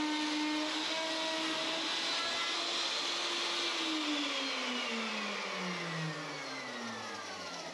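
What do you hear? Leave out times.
Handheld power cutting tool cutting out a window opening through OSB wall sheathing.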